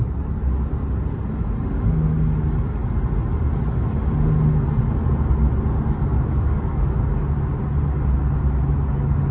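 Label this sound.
car engine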